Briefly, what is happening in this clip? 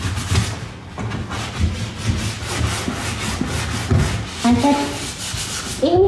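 100-grit sandpaper rubbed quickly back and forth over a plastic wheelie bin: a raspy hiss of fast strokes, scuffing the plastic rough to take off its oily coating before painting.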